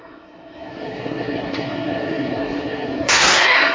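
A single gunshot from a small handgun about three seconds in, sharp and followed by a short echo off the concrete of an indoor range. The echo of a previous shot is dying away at the start.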